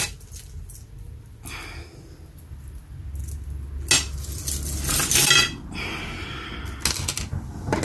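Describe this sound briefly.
Costume jewelry, metal rings and beaded charms, clinking and rattling as it is grabbed in tangles and set down on a wooden table, in irregular bursts with short quiet gaps.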